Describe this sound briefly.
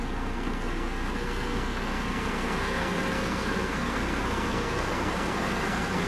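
Dynapac CC522 tandem-drum asphalt roller's diesel engine running steadily as the roller drives over the fresh asphalt, an even low hum.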